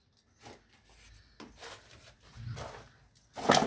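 Irregular scuffs, knocks and light crunches of footsteps and handling on a debris-strewn floor, with a louder sharp scrape near the end.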